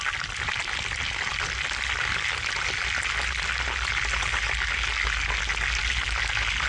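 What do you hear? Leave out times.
Chicken leg quarters frying in hot oil in a grill pan.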